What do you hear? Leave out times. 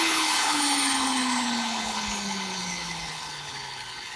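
Lathe motor running at a steady speed with an even whine.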